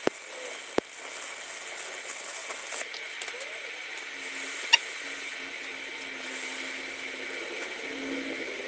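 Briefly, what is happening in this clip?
Stick (arc) welding: the arc crackling and sizzling steadily with sharp pops scattered through, starting with a loud snap as the arc strikes, while a steel bracket is welded onto a tube.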